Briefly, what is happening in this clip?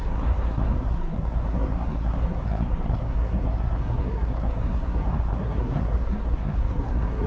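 MAN truck on the move at steady speed: an even, low drone of diesel engine and road noise that stays constant throughout.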